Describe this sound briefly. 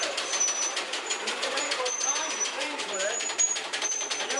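Pedal-powered scroll saw (a velosiped from about 1900) running, its reciprocating blade cutting a block of wood with a rapid, even rattle of strokes.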